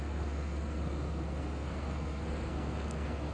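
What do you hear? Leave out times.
Steady cabin noise inside an Airbus A320-214 in flight during the climb after takeoff: the constant drone of its CFM56 engines and rushing air, heaviest in the deep low end. A few faint clicks come through it.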